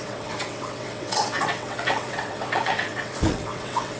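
Handling noise from a black plastic AquaC Remora protein skimmer being lifted out of a foam-packed cardboard box: scattered light clicks and rustles, with a dull low thump about three seconds in. A steady low hum runs underneath.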